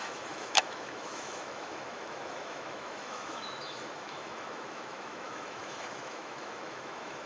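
Steady faint outdoor hiss with one sharp click about half a second in.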